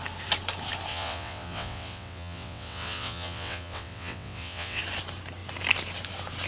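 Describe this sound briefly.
Soft rustling and scattered light clicks from a long-haired cat moving about close by, over a faint steady low hum.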